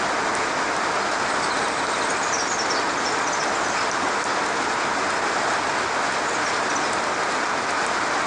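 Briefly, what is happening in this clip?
Steady rain pattering on a garage roof, an even hiss of many drops. A few faint, short high chirps come through now and then.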